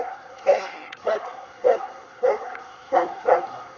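Six-month-old dog barking in a steady run, about seven sharp barks roughly one every half second, as it is worked up during its first bite-work (protection) training.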